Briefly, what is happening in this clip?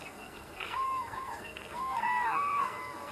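Poultry calling.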